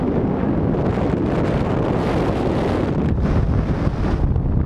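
Loud, unbroken wind rushing and buffeting over the microphone of a body-mounted camera during a fast fall on a cable-controlled jump from a tower.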